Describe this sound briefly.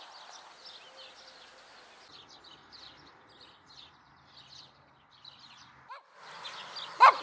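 Small birds chirping and singing.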